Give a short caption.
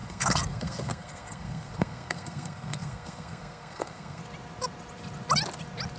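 Plastic kayak and paddle scraping and knocking against a fallen log and the shallow bottom as the boat is worked underneath, with scattered clicks and a few short sliding squeaks over a low rumble of water and handling.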